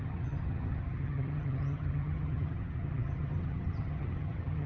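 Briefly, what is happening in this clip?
Steady low rumble of distant traffic, with faint scattered high ticks.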